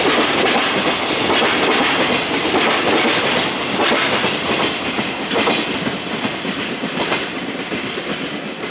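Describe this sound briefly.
Freight train's container wagons rolling past, wheels clattering steadily over the rail joints.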